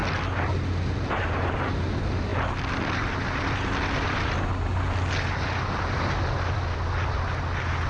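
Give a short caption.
A vehicle's engine running steadily at road speed, heard from the vehicle itself, with wind and tyre noise over a low engine hum.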